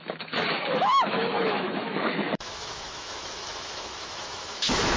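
A close lightning strike's thunderclap hits suddenly about half a second in, with a person's short cry just after. Then steady heavy rain, broken near the end by another sudden, loud thunderclap from a nearby strike.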